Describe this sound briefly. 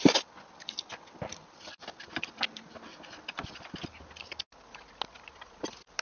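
Close-miked mouth sounds of eating soft sweet taro puree from a wooden spoon: wet smacks and clicks of lips and tongue, irregular.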